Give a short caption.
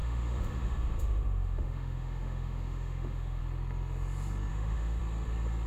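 2021 Ford Bronco's engine running at low revs as it crawls down a rocky trail in four-wheel-drive low.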